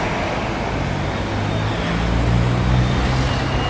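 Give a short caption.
Town-centre street traffic.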